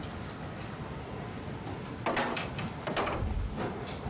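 Steady faint hiss, then two short taps a little under a second apart in the second half, with a few softer ticks after them.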